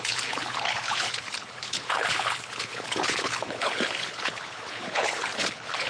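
Footsteps wading through shallow swamp water and mud, uneven sloshing and splashing steps.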